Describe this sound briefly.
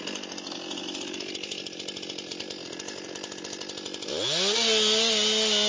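Stihl chainsaw idling.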